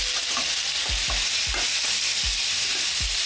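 Country-style pork ribs sizzling in hot oil in a skillet as they pan-sear, a steady hiss, with about seven dull knocks scattered through it as tongs turn the pieces in the pan.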